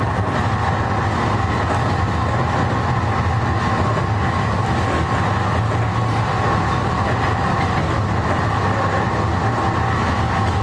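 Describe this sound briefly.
SGP Type E1 tram running, heard from inside the passenger saloon: a steady low hum with fainter higher tones over the rolling of the wheels on the rails.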